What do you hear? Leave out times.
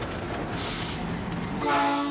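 GE U20C diesel-electric locomotive's 12-cylinder diesel engine running steadily close by.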